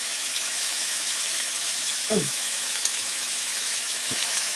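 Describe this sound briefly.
Beef steak searing in a hot pan: a steady sizzle of fat and juices as the meat builds a crust on one side.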